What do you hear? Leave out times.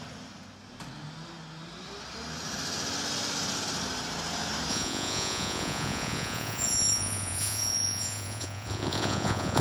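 Mack MRU garbage truck with a McNeilus rear-loader body: the diesel engine runs steadily while trash carts bang and clatter against the hopper.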